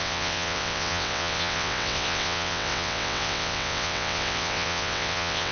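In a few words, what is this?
room tone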